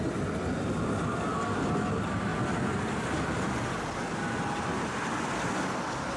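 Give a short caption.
Two-section electric tram passing close by.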